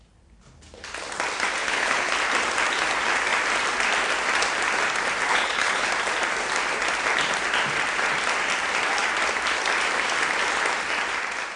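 Audience applauding in a concert hall. The clapping starts about half a second in, holds steady, and fades out at the very end.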